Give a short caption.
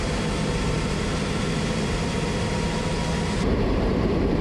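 UH-60L Black Hawk helicopter's twin turboshaft engines and rotor system running on the ground, heard inside the cabin as a loud, steady roar with turbine whine.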